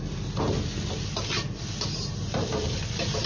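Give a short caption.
Rice, egg and diced sausage sizzling in a hot metal wok, stir-fried with a metal spatula that scrapes and knocks against the pan at irregular moments. A steady low hum runs underneath.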